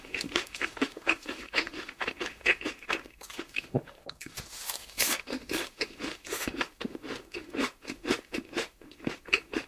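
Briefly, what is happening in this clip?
Close-up crunching and chewing of crispy honey-glazed fried chicken, a fast run of crisp chewing strokes broken by a few short pauses.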